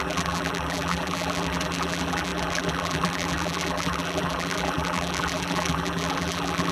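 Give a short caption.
Kenwood Major stand mixer running, kneading a heavy bread dough: a steady motor hum with faint, irregular ticks.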